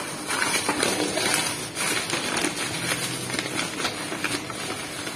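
Plastic bag of rice flour crinkling and rustling as a hand works a plastic scoop into the flour, with small crackles and clicks throughout.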